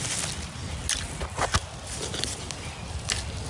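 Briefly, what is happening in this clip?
Grass and plastic litter rustling and crackling as a hand pushes through them close to the microphone.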